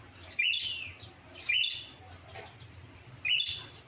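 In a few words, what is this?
prenjak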